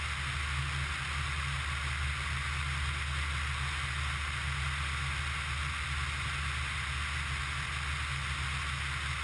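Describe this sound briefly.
Pipistrel Virus ultralight in steady level flight: an even drone of engine and propeller under a loud hiss of airflow over the tail-mounted microphone, unchanging throughout.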